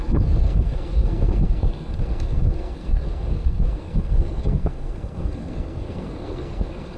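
Wind buffeting the microphone of a bicycle-mounted camera, over the low rumble of bicycle tyres rolling on a concrete parking-garage ramp. The rumble is heavier in the first half, with a few sharp knocks as the bike jolts over the concrete.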